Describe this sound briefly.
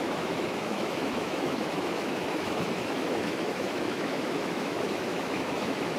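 A small rocky stream rushing and splashing over stones in a steady, unbroken wash of water.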